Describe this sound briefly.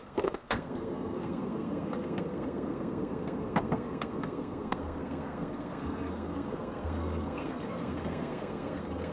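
Rustling and knocks of gear being handled.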